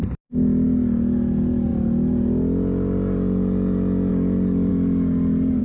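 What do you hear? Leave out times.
ATV engine running with its revs rising and falling as it is ridden.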